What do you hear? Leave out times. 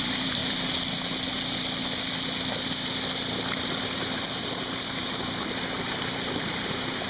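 Water gushing hard out of a large discharge pipe and splashing onto a tarp, a loud steady rush with a steady low machine drone beneath.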